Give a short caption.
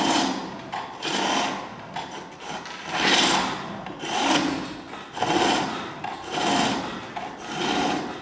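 Chisel cutting a wooden handle spinning on a foot-powered pole lathe.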